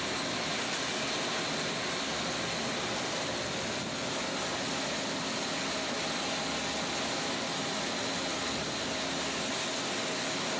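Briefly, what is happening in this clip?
Steel coil processing line running: sheet steel unwinding from a coil and feeding through a cluster leveler, a loud steady mechanical drone with a faint steady high whine.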